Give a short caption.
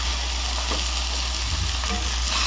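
Raw ground-beef patties sizzling in olive oil in a hot cast iron skillet, a steady hiss of frying.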